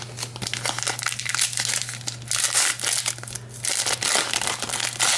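A sealed trading-card pack's wrapper being torn open and crinkled by hand, in a run of crackling bursts that grow heavier over the last few seconds.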